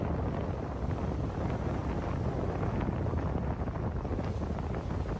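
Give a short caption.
Wind buffeting the microphone on the open deck of a moving sightseeing boat, over a steady low rumble of the boat and its wash on the water.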